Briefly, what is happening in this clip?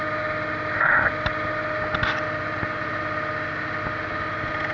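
Livestock feed mixer wagon running steadily, with a drone made of a few even tones, while it mixes a load of silage and haylage into a total mixed ration for milk cows.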